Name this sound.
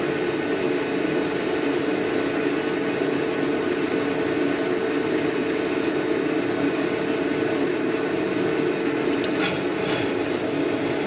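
lathe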